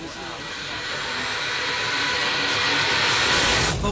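Jet aircraft noise swelling steadily louder, a rising rush that peaks at the end, from a video soundtrack played over loudspeakers in a room.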